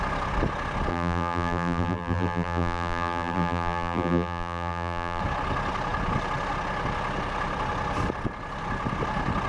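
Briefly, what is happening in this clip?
Cummins 10.8 L straight-six diesel of a 1995 Ford LT9000 mixer truck running.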